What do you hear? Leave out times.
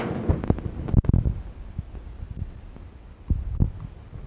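Small plastic toy pieces being handled.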